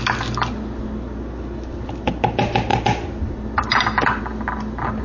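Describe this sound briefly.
Metal fork clinking and scraping against a ceramic bowl and plate as mashed avocado is scooped and spread onto a tortilla wrap, in short runs of quick clinks.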